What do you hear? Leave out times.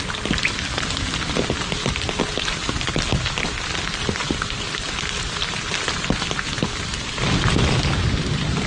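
Steady rain falling on a puddle and wet leaves, with many close, sharp drop splashes on the water.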